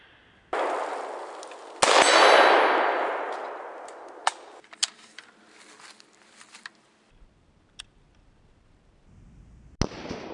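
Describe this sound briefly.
Arsenal SLR-104FR semi-automatic rifle in 5.45x39mm firing about twenty single shots at an uneven pace, some in quick strings.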